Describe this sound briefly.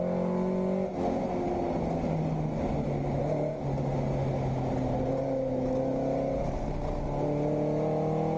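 Vauxhall Firenza racing saloon's engine heard from inside the car under hard driving. The revs climb and fall repeatedly through gear changes and off-throttle moments, with a few short clicks and rattles.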